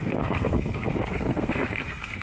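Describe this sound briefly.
Shallow seawater sloshing and splashing around a small swimming Pomeranian, rising and falling unevenly, with wind buffeting the microphone.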